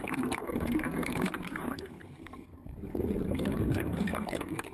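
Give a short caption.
Scuba diver's breathing heard underwater.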